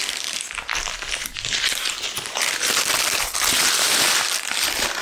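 Plastic mailer bag crinkling and rustling as hands pull it off a long parcel and crumple it, in uneven surges that grow louder in the second half.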